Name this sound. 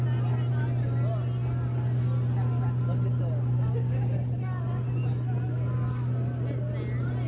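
boat engine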